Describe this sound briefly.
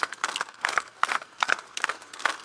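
A crowd of people clapping.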